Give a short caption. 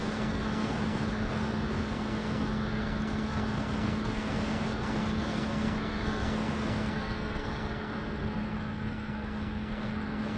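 Electric outrunner motor and propeller of a Bixler 1.1 foam RC plane in cruising flight, heard from the onboard camera.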